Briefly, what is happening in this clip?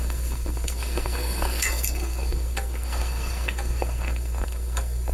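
Eating a plate of eggs: a fork clicking and scraping on the plate, with quiet chewing. Scattered small clicks, a couple of them louder, over a steady low hum.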